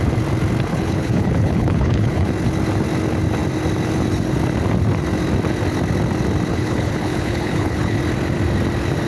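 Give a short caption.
Motorcycle riding at a steady cruising speed: the engine holds a constant note under a heavy rush of wind and road noise.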